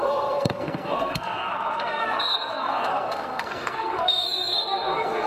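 Football players shouting and calling to each other during indoor play, with a few sharp thuds of the ball being kicked, in a large inflated dome hall.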